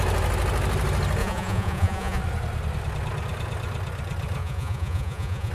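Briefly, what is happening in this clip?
Heavy construction-machinery engine running steadily with a deep rumble that swells and eases, and a faint wavering whine now and then.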